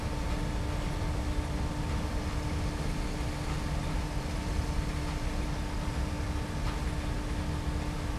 Oldenburg, at the river Hunte, large animal food factory drone
(Sony PCM D50, DPA4060)